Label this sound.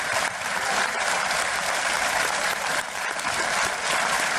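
crowd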